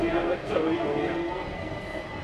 Qiaotou - Inside the MRT
from Qiaotou Station to Cingpu Station, Mother and child, Sony ECM-MS907, Sony Hi-MD MZ-RH1